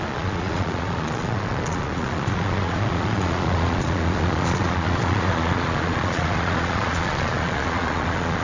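A vehicle engine running steadily at idle, a low hum under a steady hiss.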